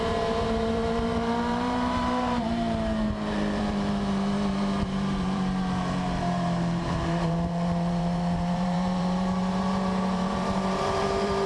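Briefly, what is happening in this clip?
Suzuki GSX-R1000 K5's inline-four engine heard from the rider's seat on track, its pitch climbing under throttle and falling away into the corners several times over, with wind rush over the microphone.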